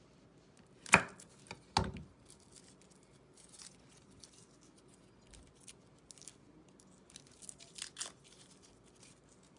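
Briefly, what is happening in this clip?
A garlic clove's papery skin being peeled off by hand: soft crackling and tearing, with several sharp knocks on a wooden cutting board.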